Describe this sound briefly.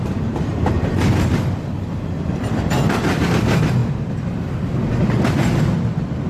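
Double-stack intermodal freight train rolling past.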